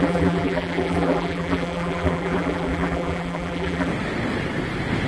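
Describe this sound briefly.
Rush of wind over the microphone of a camera on a paraglider in flight.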